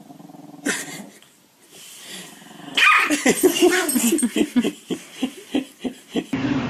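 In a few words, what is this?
dog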